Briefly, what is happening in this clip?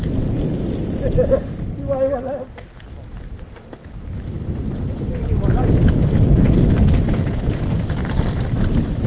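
Wind rushing over the microphone and the rumble and rattle of a downhill mountain bike rolling fast over a dirt and gravel trail.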